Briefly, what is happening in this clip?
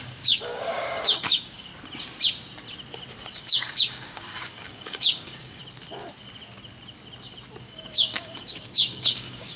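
Rural outdoor ambience.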